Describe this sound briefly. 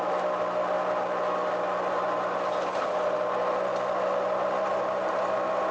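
ZF 5HP602C automatic gearbox of a Neoplan double-decker bus whining steadily under way, over the running of its MAN D2866 diesel engine.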